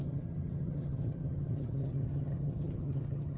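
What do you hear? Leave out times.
Mitsubishi Fuso KL-MP35JM city bus's naturally aspirated 12.9-litre 6M70 inline-six diesel running steadily under load as the bus drives along, heard from on board.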